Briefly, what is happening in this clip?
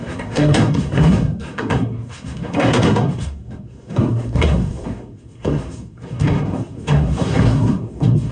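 Galvanized steel washtub being handled on a wooden countertop frame: irregular knocks and scrapes of metal against wood, with the scratching of a carpenter's pencil marking around the tub.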